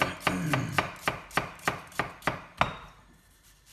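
Chef's knife slicing down through half an onion onto a plastic cutting board: a quick, even run of knife taps on the board, about four a second, that stops about three seconds in.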